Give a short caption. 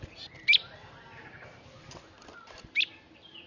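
Caged bar-winged prinia (ciblek) chirping and twittering over a busy background of varied bird calls.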